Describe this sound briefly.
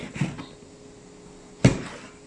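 Kitchen knife slicing tomatoes on a cutting board.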